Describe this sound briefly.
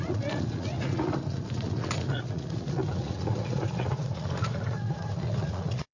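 Steady low rumble of a horse-drawn railway car rolling along its rails, with faint voices in the background.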